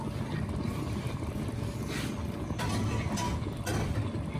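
A spoon stirring a pan of tomato sauce, with several sharp knocks against the pan in the second half.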